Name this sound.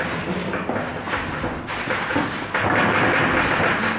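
paintbrush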